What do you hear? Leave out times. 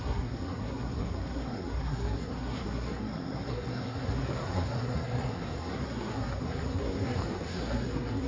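Sportfishing boat's engines running steadily, a constant low hum, mixed with water rushing and churning along the hull.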